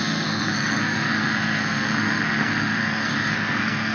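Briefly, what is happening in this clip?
Self-propelled forage harvester chopping maize with a tractor and trailer running alongside: heavy engines and the chopper drone steadily up close.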